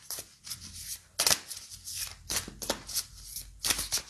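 A deck of cards shuffled by hand, the cards slapping together in a run of quick, irregular snaps.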